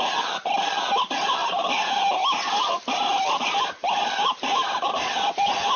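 White-breasted waterhen (ruak-ruak) calls: a loud, unbroken run of harsh repeated 'kruak' calls with brief breaks every half second or so. This is the lure call used to draw the birds in.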